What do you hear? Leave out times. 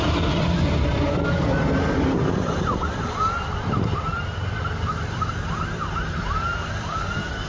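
Fire engine sirens on passing apparatus, over a low engine rumble.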